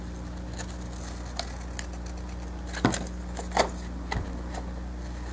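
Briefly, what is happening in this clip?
Scissors snipping paper as printed shapes are cut out, in scattered short snips with quiet gaps between them.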